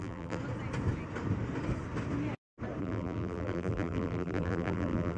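7 line subway train running on elevated steel track, heard from the front car: a steady wheel-and-rail rumble with irregular clicks of wheels over rail joints. The sound cuts out completely for a moment a little under two and a half seconds in.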